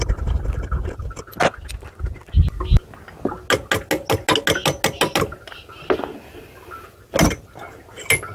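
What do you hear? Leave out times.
Hand socket ratchet working nuts on engine pipe clamps: scattered metallic clicks and taps.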